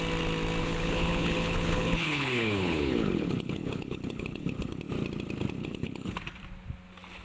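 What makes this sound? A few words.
brush cutter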